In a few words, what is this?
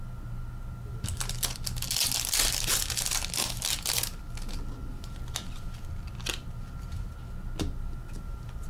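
card pack wrapper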